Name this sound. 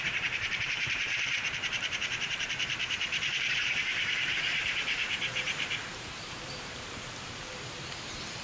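rain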